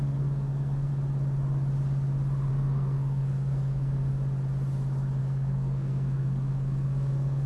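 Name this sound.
car engine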